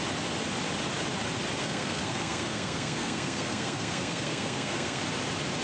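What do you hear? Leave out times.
Waterfall plunging through a narrow rock gorge: a loud, steady rush of water.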